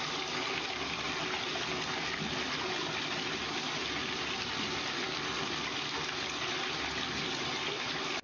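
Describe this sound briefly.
Bathtub spout running to refill a tub.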